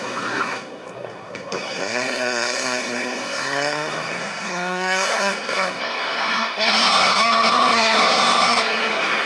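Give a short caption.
A series of rally cars driven flat out on a tarmac stage. The engines rev hard, climbing in pitch and dropping sharply at each gear change, and the tyres squeal as the cars slide through the bends.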